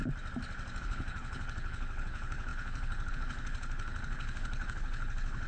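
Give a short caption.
Long-tail boat's motor running steadily while the boat moves along, with a few short knocks.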